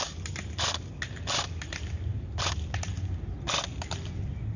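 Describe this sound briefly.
Beretta ARX 160 airsoft electric rifle (AEG) firing single shots, about two dozen sharp cracks at uneven intervals.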